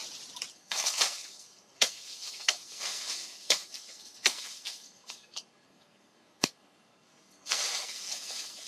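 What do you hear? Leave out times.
Leafy tree branches rustling and shaking in bursts, with many sharp snaps and cracks of twigs and branches being broken.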